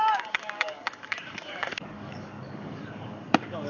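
Men's voices shouting and calling out over a baseball field for about two seconds, then a quieter steady outdoor background with a single sharp crack about three and a half seconds in.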